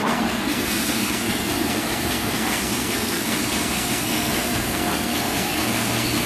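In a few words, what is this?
machinery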